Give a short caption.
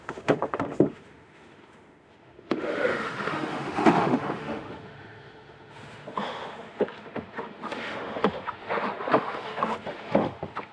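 Paddling a canoe: a run of short knocks and splashes from the paddle in the water and against the hull.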